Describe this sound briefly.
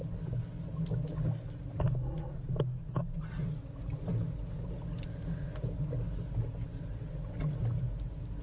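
Fishing boat's engine running steadily with a low hum, with a few scattered light knocks and clicks on board.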